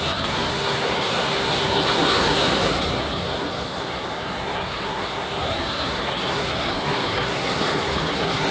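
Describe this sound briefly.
Surf breaking and washing up a sandy beach.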